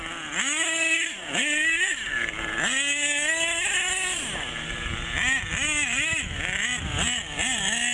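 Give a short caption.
Small two-stroke nitro engine of an HPI Savage 4.6 RC monster truck revving up and down again and again, its pitch swooping high and falling back with each burst of throttle as the truck is driven.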